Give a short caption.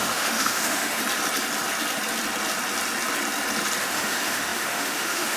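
Bathtub faucet running full, pouring a steady stream into a partly filled tub of water.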